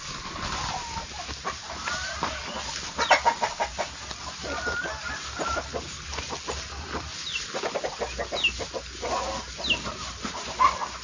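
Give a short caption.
Birds calling: many short, high, falling chirps.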